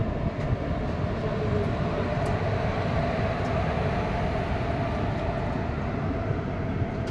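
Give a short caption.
Garib Rath Express coaches running, heard from on board: a steady rumble of wheels on rail with a few faint clicks.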